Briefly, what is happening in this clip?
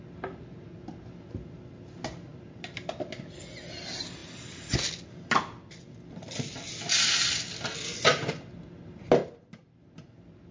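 Scattered knocks, clinks and taps of espresso equipment being handled.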